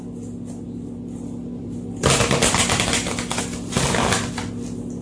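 A deck of tarot cards being shuffled: quiet at first, then about two seconds in a quick run of rattling card clicks for a couple of seconds, followed by a few separate soft snaps.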